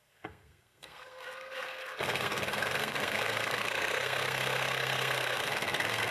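Cordless impact driver driving a No. 14 flathead screw through a steel plate into wood. The motor spins up about half a second in, then goes into rapid steady hammering for about four seconds as the screw seats, stopping near the end.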